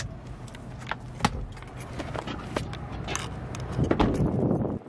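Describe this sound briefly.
Handling noise.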